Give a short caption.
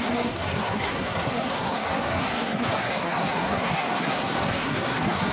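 Yanmar rice combine harvester running steadily while it cuts standing rice: a loud, even engine drone with its harvesting machinery whirring over it.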